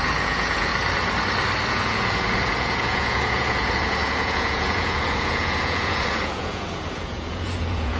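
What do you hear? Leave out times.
Large diesel bus engine running steadily.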